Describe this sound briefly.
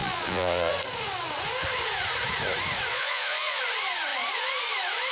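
A motor vehicle's engine passing close by, its pitch rising and falling again and again.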